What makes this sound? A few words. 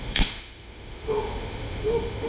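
air rifle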